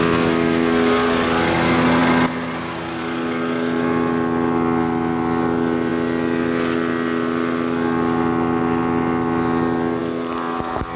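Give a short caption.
DK2 OPC506 wood chipper's Kohler gas engine starting up and running, very noisy: it catches at once with rapid firing.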